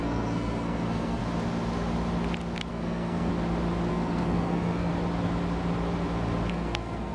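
Running sound inside a 205-series 1000-subseries electric commuter train car: a steady low hum from the car's equipment over a constant rumble. A couple of short sharp clicks come a few seconds apart.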